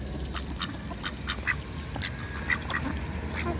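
Ducks quacking quietly as a flock of ducks and chickens feeds on grain, with many short, irregular clicks. A faint call comes right at the start.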